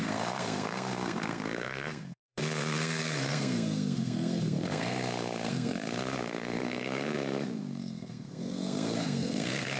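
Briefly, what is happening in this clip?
Motocross dirt bike engines revving hard.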